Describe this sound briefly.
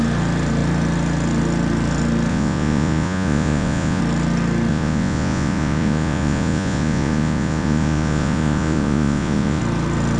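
Commercial walk-behind lawn mower's engine running at a steady, even speed while cutting grass.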